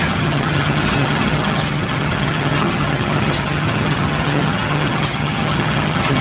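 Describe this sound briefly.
A steady low machine rumble, like an engine running, with a mason's trowel throwing cement plaster onto a brick wall.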